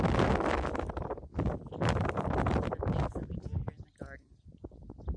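Wind buffeting the phone's microphone in two long, loud gusts of rumbling noise.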